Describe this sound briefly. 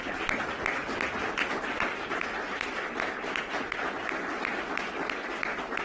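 Audience applauding.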